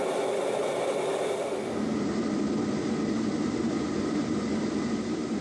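Steady road and engine noise of a vehicle moving at highway speed, heard from inside the cab through a dashcam microphone, with a few faint steady tones above the rumble.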